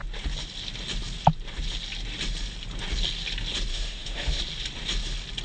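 Inside the drum of a direct-drive front-loading washing machine during a wash: wet laundry tumbling and water sloshing over a steady machine hum, with two sharp knocks, one just after the start and one about a second in.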